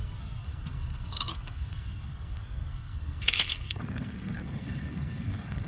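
Hot water poured from a metal kettle into a plastic mug of ground coffee, splashing and foaming. A steady low rumble runs underneath, and there is a short sharp knock just past halfway.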